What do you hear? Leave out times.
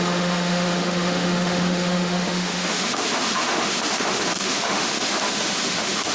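Steady rain falling.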